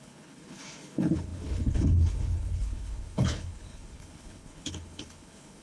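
A camera's metal front assembly is handled and laid down on a desk. A low rumbling knock comes about a second in, mixed with a few sharp clicks, and a couple of lighter clicks follow near the end.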